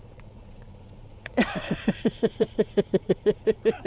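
A person laughing hard, a fast, even run of 'ha' bursts at about five or six a second, starting about one and a half seconds in just after a sharp click.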